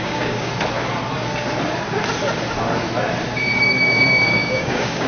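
Muay Thai sparring in a gym: indistinct background voices with a few sharp smacks of kicks and punches landing. About three seconds in, a steady high-pitched beep sounds for just over a second.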